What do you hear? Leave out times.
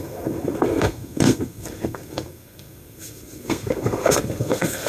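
Plastic movie cases being handled and shuffled.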